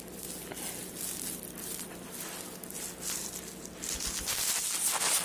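Light scratching and rustling of a dog moving on a woven carpet. About four and a half seconds in, a much louder rubbing and rustling starts right at the microphone as the dog's body presses against the phone.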